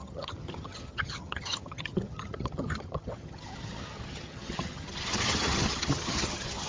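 A small dog crunching and chewing a hand-fed treat: a quick run of crisp crunches over the first few seconds, then a steady hiss from about five seconds in.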